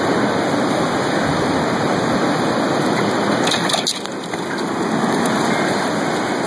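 Steady rushing wind noise on the phone's microphone, dipping briefly about four seconds in. A few sharp clicks come just before the dip and are the loudest sound.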